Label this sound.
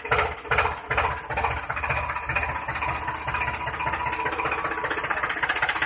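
tractor engine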